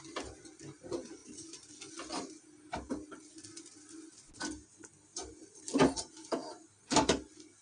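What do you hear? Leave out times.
Flat metal knife clicking and knocking against a gas stove's burner grate as a naan is held and turned over the flame.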